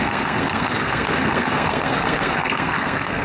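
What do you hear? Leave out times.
Motorised LEGO train running along plastic track: a steady rumble and fast clatter of wheels and motor, picked up by a camera riding on the train.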